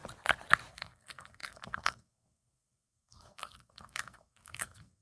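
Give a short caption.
Maltese dog crunching and chewing a small hand-fed treat.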